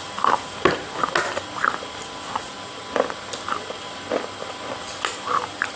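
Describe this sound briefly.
Close-miked mouth sounds of someone chewing noodles: irregular wet smacks and clicks of lips and tongue.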